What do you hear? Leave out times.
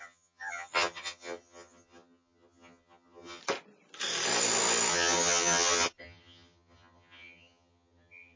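Cordless drill boring holes in a wooden board.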